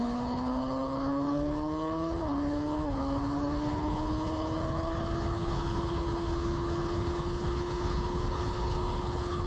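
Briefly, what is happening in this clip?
A Honda sport motorcycle's engine under hard riding on track. It revs up and down through the gears.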